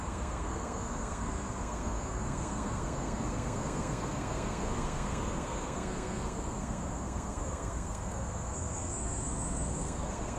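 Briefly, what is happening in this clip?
Steady high-pitched insect drone from the forest, over a constant low rumble.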